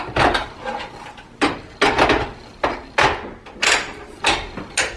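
Rip fence of a DeWalt DWE7485 table saw being unclipped, shifted and locked onto its other mounting points: a quick series of sharp clicks and clacks from the fence bracket and locking clips.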